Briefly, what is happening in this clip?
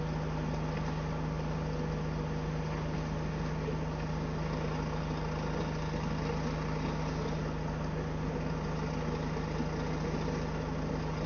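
Diesel engine of a Volvo heavy-haulage tractor unit running steadily at low revs as the truck crawls forward hauling a low-loader with a steam locomotive aboard.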